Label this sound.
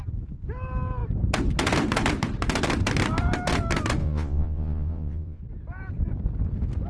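goose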